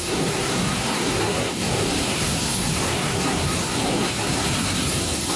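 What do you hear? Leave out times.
Carpet extraction wand drawn back and forth over carpet, with a steady suction hiss.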